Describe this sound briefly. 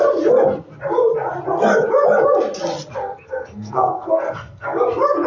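A four-month-old puppy barking and yipping in repeated bursts.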